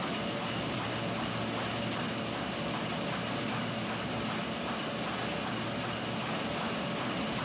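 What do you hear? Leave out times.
Envelope-making machine running: a loud, steady mechanical drone.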